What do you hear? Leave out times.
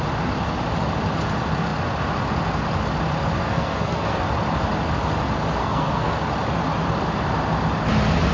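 Idling fire rescue truck engine.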